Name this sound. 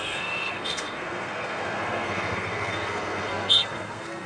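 kadai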